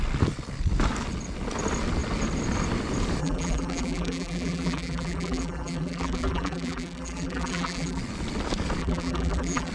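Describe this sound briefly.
2021 Giant Reign full-suspension mountain bike ridden downhill on a dirt and gravel trail: a steady rush of tyres on dirt, with frequent knocks and rattles as the bike runs over roots and rocks, and wind buffeting the microphone.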